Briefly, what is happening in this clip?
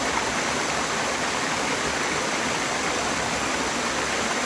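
Running water, a steady rush with no break.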